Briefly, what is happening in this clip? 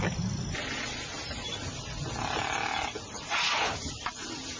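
Lions growling and snarling over a buffalo kill.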